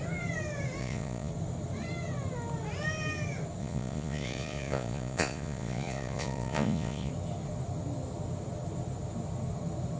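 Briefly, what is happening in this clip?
Domestic cats meowing over and over to beg for their dinner.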